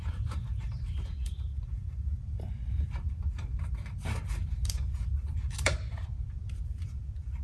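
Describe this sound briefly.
Wind buffeting the microphone as a steady low rumble.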